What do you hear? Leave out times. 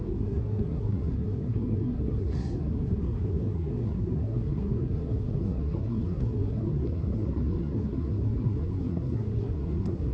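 Steady low rumble of a Boeing 767-400's engines and airflow heard inside the cabin on final approach.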